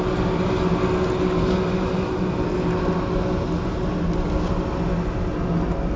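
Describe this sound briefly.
Small motorboat's outboard engine running steadily as it crosses the water, a droning hum that slowly fades as the boat moves away.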